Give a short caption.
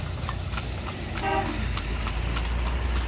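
Carriage horse's hooves clip-clopping steadily on a paved road as it pulls a horse-drawn carriage.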